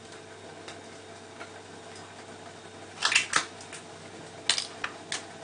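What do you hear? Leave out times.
Scattered short clicks and light knocks of things being handled on a kitchen counter.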